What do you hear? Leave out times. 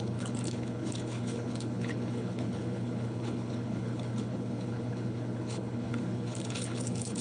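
Small metal charms clinking and jingling as they are handled.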